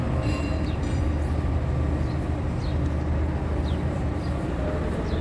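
A steady low machine rumble runs throughout. A few short, faint, high chirps that fall in pitch sound over it now and then.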